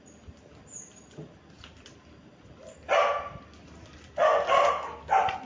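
A dog barking, about five short, sharp barks in the second half after a quieter start.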